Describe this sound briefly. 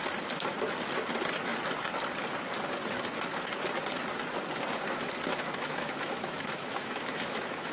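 Steady rain falling, with the sharp ticks of individual drops striking close by.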